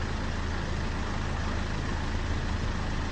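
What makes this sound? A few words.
hum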